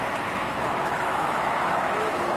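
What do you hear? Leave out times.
Steady rushing noise with no rhythm.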